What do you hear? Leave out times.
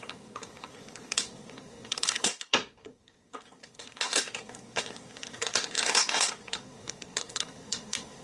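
Buzz Bee Air Warriors Rogue foam-dart blaster being primed and fired again and again.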